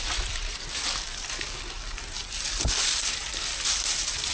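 Dry leaves and undergrowth rustling and crackling as hands push through them to the ground, with scattered small snaps and one sharp knock a little under three seconds in.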